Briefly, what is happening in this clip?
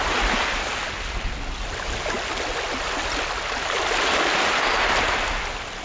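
Ocean waves and surf in three stretches, each fading out briefly before the next. First a steady wash.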